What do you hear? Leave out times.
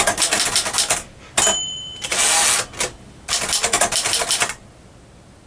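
1949 Moskva Model 2 portable typewriter being typed on: runs of rapid keystrokes, type bars snapping against the platen, broken by short pauses.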